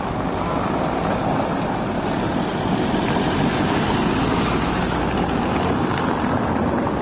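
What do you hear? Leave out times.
Tatra trams running along street track amid city traffic.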